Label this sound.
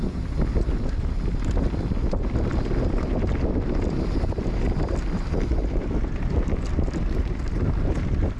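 wind noise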